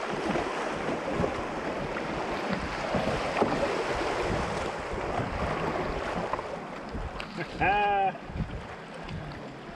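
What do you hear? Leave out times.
Fast river water rushing and splashing around a canoe running a rapid, with wind gusting on the microphone in short low jolts.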